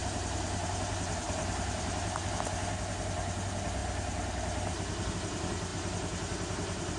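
Honda Air Blade 125 scooter's single-cylinder engine idling steadily, with two faint ticks about two seconds in.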